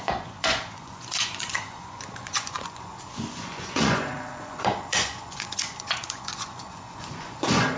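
Eggs being cracked into a jug of cream: a series of sharp taps and shell cracks, with two louder, longer sounds about three and a half seconds in and near the end.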